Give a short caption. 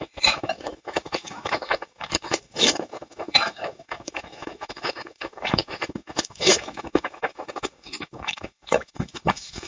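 Close-up eating sounds: a person chewing mouthfuls of rice with scrambled egg, snow peas and sliced sausage, with irregular wet chewing and crunching and sharp clicks of the spoon scooping against the bowl.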